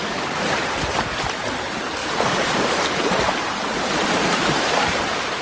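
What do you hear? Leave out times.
Small sea waves lapping and splashing against a pebble and rock shore.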